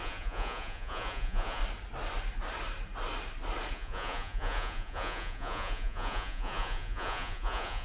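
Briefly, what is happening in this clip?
Narrow-gauge steam locomotive working steadily under way.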